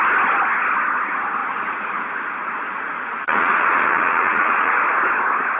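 Loud steady hiss of static from an old speech recording, carrying on with no voice over it. It sinks slightly for a couple of seconds, then jumps back up suddenly a little over halfway through.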